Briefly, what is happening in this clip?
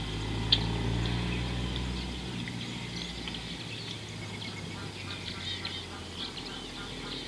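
Outdoor savanna ambience: birds calling and chirping.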